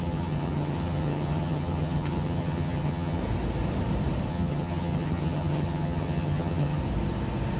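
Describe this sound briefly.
Steady road and engine noise inside the cabin of a vehicle driving at highway speed: a constant low rumble with faint steady tones over it.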